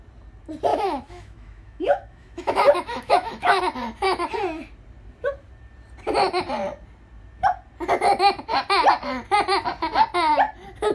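Young children laughing in repeated bouts of quick, breathy ha-ha giggles, with the longest runs about two and a half seconds in and again about eight and a half seconds in.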